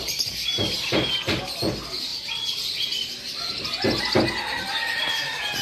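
Caged budgerigars chirping and chattering, with quick short warbled calls, and a few low thumps in two groups, about a second in and about four seconds in.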